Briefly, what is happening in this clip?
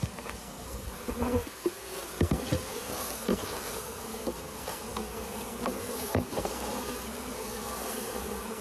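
A large mass of honeybees buzzing in a steady droning hum, with scattered sharp knocks and clicks over it.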